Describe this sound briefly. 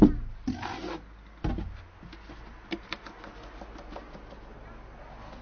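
Metal dust-collector bin being handled with the vacuum switched off.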